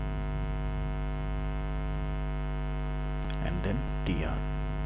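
Steady electrical mains hum, a buzz with many overtones, from the recording setup. A few faint keyboard clicks come through it, with a short faint vocal murmur a little past three and a half seconds in.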